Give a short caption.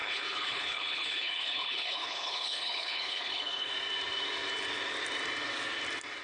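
Model trains running past on the layout track: a steady whine of the locomotive motors over the rush and rattle of wheels on the rails.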